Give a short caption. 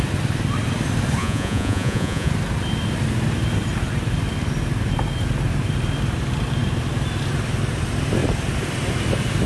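Dense scooter and motorbike traffic with a few cars, engines running close by in a steady low hum.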